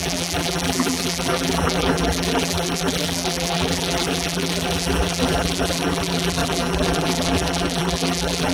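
Steady workshop background noise, an even machinery hum, with one light knock about half a second in as a rubber tile is handled.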